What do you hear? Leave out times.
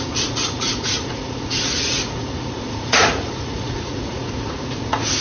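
Aerosol cooking-oil spray can spraying: about five short spurts.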